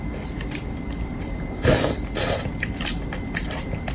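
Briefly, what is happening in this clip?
Close-up eating sounds: chopsticks clicking against a ceramic bowl and plate many times while spicy braised fish is eaten, with soft mouth sounds.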